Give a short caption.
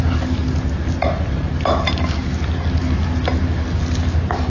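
A wooden spoon scraping thick halawa out of a metal saucepan into a glass dish, with about five light knocks and clinks as the spoon and pan touch the dish, over a faint low hum.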